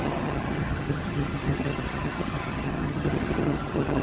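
Jet airliner engines rumbling as a Vietjet Air Airbus A320-family jet flies its final approach with the gear down. A brief pitched tone sounds right at the start.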